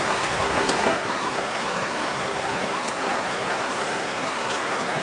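Lamb skewers sizzling on a charcoal grill after oil has been sprinkled over them: a steady hiss with a few sharp pops.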